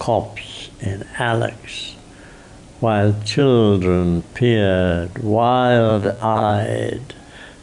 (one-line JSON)
{"title": "University of Kwa-ZuluNatal, CCS, South Africa - Dennis Brutus, when we marched through Alex...", "date": "2009-02-05 14:23:00", "description": "Dennis recites “Memory”, a poem picturing a march through Alexandra in 2004. This is the poem we then continue talking about in our conversation…\nThe poem and further clips from the recording with Dennis are included in remix in the radio play LONG WALK 2009. A playlist of clips from the radio play is archived here:", "latitude": "-29.87", "longitude": "30.98", "altitude": "145", "timezone": "Africa/Johannesburg"}